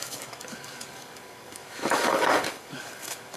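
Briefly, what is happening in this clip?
Buttered pretzel bites dropped into a glass bowl of cinnamon sugar and rolled around by hand.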